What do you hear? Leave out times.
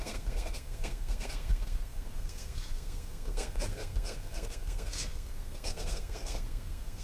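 Mechanical pencil writing on lined notebook paper. Faint, scratchy strokes come in quick runs, with short pauses between them.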